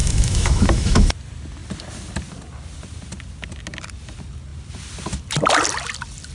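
A smallmouth bass being released by hand from a kayak, briefly splashing as it kicks free into the river, about five and a half seconds in. Before that, a low rumble of wind on the microphone with a few handling knocks stops abruptly after about a second.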